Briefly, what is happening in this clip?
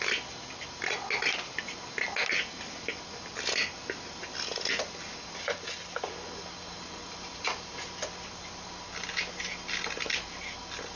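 Medium straight carving knife slicing thin shavings off the outside of a wooden bowl: short, crisp cuts at irregular intervals, some in quick runs, as the edges and rim are cleaned up.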